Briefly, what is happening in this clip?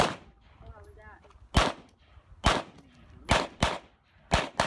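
Glock 34 9mm pistol firing ten shots, mostly in quick pairs.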